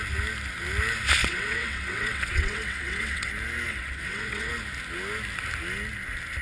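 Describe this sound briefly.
Arctic Cat M8 snowmobile's two-stroke engine running in deep powder, its pitch rising and falling over and over as the throttle is worked, with steady wind and track noise.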